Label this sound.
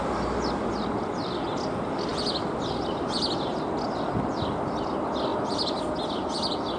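crossing bell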